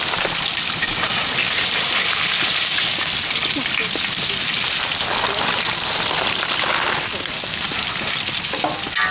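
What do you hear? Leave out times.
Hot oil sizzling and crackling as battered onion fritters deep-fry in a wok, growing gradually quieter.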